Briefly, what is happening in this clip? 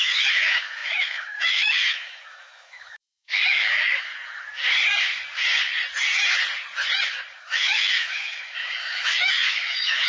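Gang-gang cockatoo calls: a long run of harsh, rasping calls, dense and overlapping in places.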